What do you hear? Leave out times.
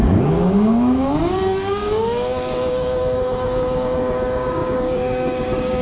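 Kawasaki Ninja ZX-6R's inline-four engine revving hard for a burnout.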